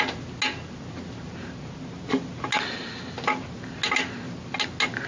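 About a dozen sharp, irregularly spaced clicks and taps of a small plastic tool prying at a connecting rod bearing shell against the crankshaft journal, working the shell loose to roll it out.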